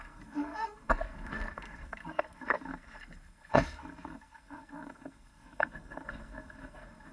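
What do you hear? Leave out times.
Water splashing and slapping against the hull of a small sailing dinghy under way, with irregular sharp knocks.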